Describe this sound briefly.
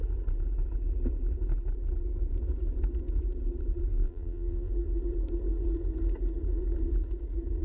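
Steady rumble of a bicycle rolling along a paved trail, heard through a handlebar-mounted camera, with wind buffeting the microphone. It runs unbroken, heaviest in the low end.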